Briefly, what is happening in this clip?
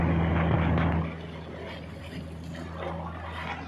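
A boat's engine running steadily with a low hum.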